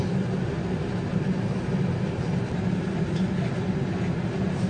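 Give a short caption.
A steady low hum.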